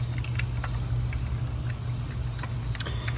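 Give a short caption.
Light, irregular metal clicks of a socket and extension turning head-stud nuts by hand onto the studs of a cylinder head, over a steady low hum.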